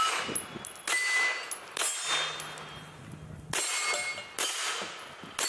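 Hi Point 995TS 9mm carbine fired six times at about one-second intervals. Each shot is followed by the bright ring of a struck steel target.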